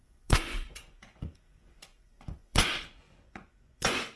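Spotnails 15-gauge pneumatic composite finish nailer firing three times, driving plastic composite nails through a plywood sheet into the CNC spoilboard to hold it down. The second shot comes about two seconds after the first and the third a second later, each a sharp crack with a short hiss after it.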